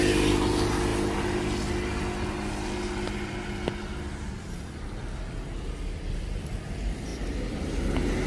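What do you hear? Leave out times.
Road traffic on a rain-wet street: several vehicles pass one after another, each engine swelling and fading, with a hiss of tyres on wet asphalt.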